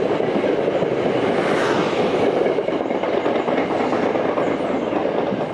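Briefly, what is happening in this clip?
A Metro-North commuter train moving out along the platform.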